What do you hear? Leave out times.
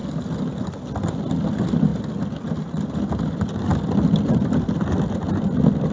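Kayak bow pushing through thin skim ice: a continuous dense crackling and tinkling of ice plates breaking and scraping along the hull.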